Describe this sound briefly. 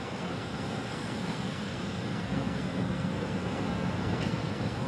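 Diesel engine of an Amtrak GE P42 Genesis locomotive running with the train standing, a steady low drone.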